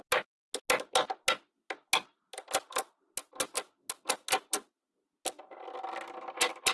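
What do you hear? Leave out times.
Small magnetic metal balls clicking sharply as blocks of them are snapped onto a wall of balls, in irregular clusters of quick clicks.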